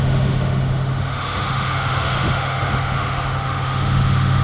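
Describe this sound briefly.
Combine harvester running steadily while shelling corn in the field: a constant engine drone with a steady low hum.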